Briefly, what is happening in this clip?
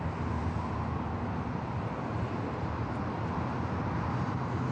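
Steady road traffic: cars and heavier vehicles passing continuously, with engine hum swelling now and then as individual vehicles go by.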